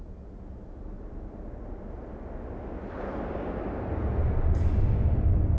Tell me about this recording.
Inside the concrete viaduct overlooking the town of Hayange. The box-girder bridge looks like a large sloping tunnel, in which the noise of the truck is reflected.